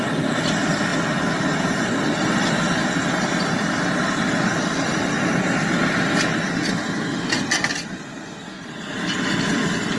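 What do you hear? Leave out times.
Gas brazing torch flame burning with a steady rushing noise while it heats a copper pipe joint on a refrigerator compressor.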